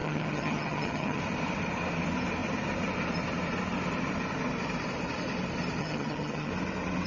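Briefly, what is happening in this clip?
Combine harvester running in a wheat field: a steady mechanical drone with several held tones from its engine and threshing machinery.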